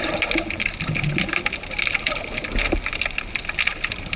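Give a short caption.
Underwater ambience heard through a camera's waterproof housing: a steady dense crackle of tiny clicks.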